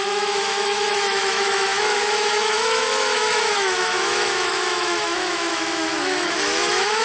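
ZMR250 FPV quadcopter's four Dragonfly 1806 2300kv brushless motors spinning 5x3 propellers, a steady buzzing whine with a hiss of air over it, heard from the onboard camera. The pitch wavers with the throttle, dipping and rising again near the end.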